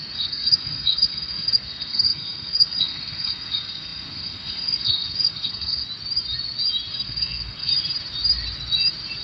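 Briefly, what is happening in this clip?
A chorus of crickets chirping steadily in fast, even pulses.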